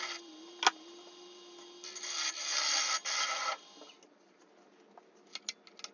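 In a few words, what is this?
wood lathe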